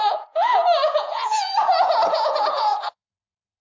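A woman giggling in two bursts, her voice wavering up and down in pitch, cut off suddenly about three seconds in.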